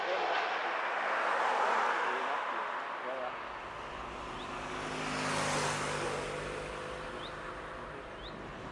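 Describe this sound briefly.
Airbus A320-family twin-jet airliner on final approach with its landing gear down.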